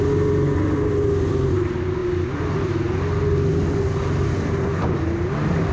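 Jet ski engine running steadily at speed, its tone dipping slightly twice, about two and four and a half seconds in, with a constant rush of noise underneath.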